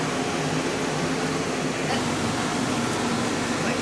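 Steady air-conditioning hum, even and unchanging.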